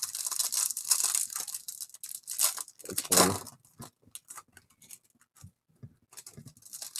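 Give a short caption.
A trading card pack's wrapper being torn open and crinkled in the hands, in two main bouts of tearing and rustling with a quieter gap between them.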